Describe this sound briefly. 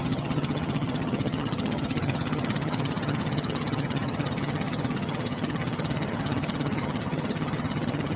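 Small motorboat engine running steadily at speed, with a fast chattering beat and the rush of the hull through the water.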